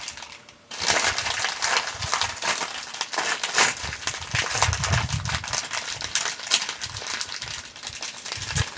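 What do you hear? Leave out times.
A small clear plastic bag of LEGO pieces crinkling and rustling as it is handled, almost continuously.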